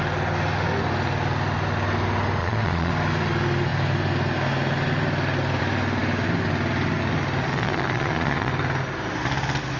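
Ursus C-330 tractor's two-cylinder diesel engine running steadily. A little over eight and a half seconds in, its note drops and it gets slightly quieter.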